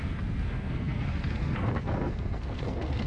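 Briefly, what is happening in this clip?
Wind buffeting the microphone of a camera carried on a downhill mountain bike at speed, with frequent knocks and rattles from the bike over rough ground.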